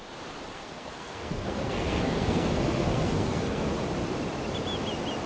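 Ambience fading in: a steady rushing noise, joined about four and a half seconds in by a bird giving a quick series of short high chirps.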